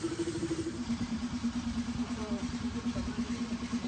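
A motor or engine running with a steady hum, dropping to a lower pitch about a second in and holding there over a low rumble.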